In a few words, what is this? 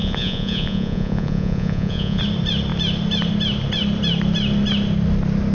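bird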